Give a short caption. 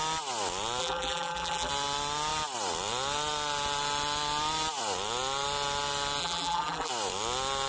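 Two-stroke chainsaw ripping a log lengthwise along the grain, running at full throttle.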